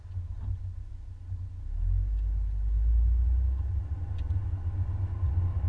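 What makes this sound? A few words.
car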